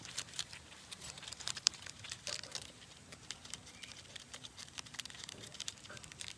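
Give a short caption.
Rabbit chewing and tearing at leaves: an irregular run of quick crunchy clicks and crinkles.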